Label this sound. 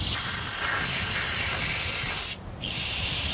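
spray can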